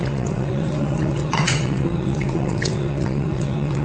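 A spoon stirring raw chicken strips in a wet spice marinade in a glass bowl: soft squelching, with a clink of metal on glass right at the start, another about one and a half seconds in, and a few fainter ticks, over a steady low hum.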